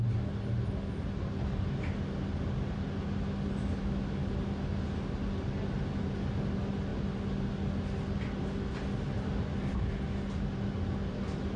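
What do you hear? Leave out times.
TTC streetcar running, with a steady low hum and rumble.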